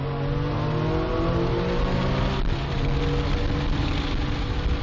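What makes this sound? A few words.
car engine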